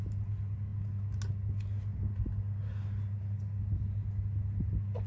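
A steady low machine hum that cuts off abruptly near the end, with light clicks of metal tweezers and a small screwdriver against the opened phone.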